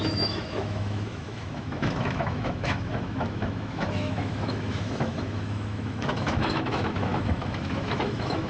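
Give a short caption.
Caterpillar 336E excavator's six-cylinder diesel engine running steadily under hydraulic load as it digs and swings, with scattered knocks.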